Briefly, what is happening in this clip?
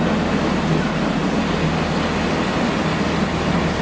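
Heavy freight train rolling past, its long rake of wagons making a steady rumble on the rails.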